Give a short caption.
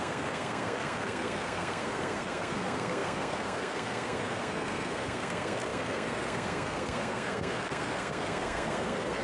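Small forest stream rushing over rocks.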